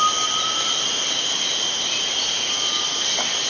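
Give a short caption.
Rainforest ambience: a steady high-pitched drone of insects.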